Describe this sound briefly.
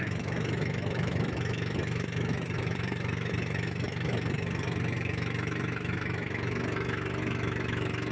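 Inboard engine of a motorized outrigger fishing boat (bangka) running steadily under way, a constant low hum over a steady hiss of wind and water rushing past the hull.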